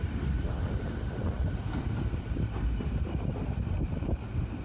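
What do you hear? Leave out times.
Electric trains running into a station.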